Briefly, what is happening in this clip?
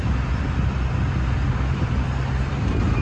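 A truck's engine and road noise heard from inside its cab while driving: a steady low drone and rumble with no separate events.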